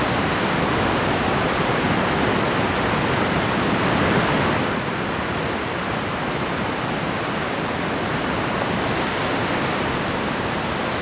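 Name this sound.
ocean surf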